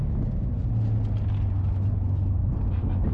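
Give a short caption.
A small convertible's engine revved hard and shifted as the car is driven fast, with wind and road noise in the open cockpit. Tires squeal in several bursts through the corners.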